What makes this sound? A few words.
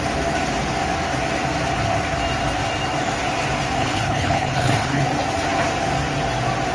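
machine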